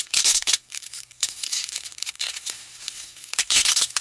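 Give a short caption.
Plastic bubble wrap being popped by hand close to a microphone: irregular sharp pops, some singly and some in quick clusters, over the crinkling of the plastic sheet.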